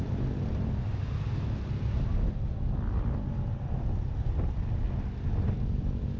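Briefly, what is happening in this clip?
Motorcycle engine running on the move, its pitch rising and falling in places as it speeds up and slows, under heavy wind rumble on the microphone.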